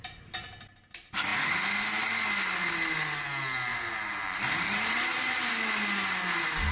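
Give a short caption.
Kitchen mixer-grinder (mixie): a few clicks from the jar and lid.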